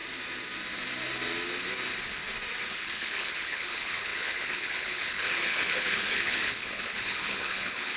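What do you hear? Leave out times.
Electric angle grinder with a cutting disc running continuously, cutting into the steel of an old ceramic tile cutter. A few times the motor's pitch dips and recovers as the disc bites.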